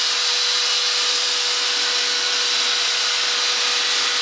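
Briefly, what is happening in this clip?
A run of quick spray-bottle squirts wetting the lens.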